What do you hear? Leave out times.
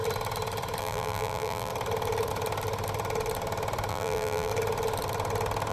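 Old film projector running.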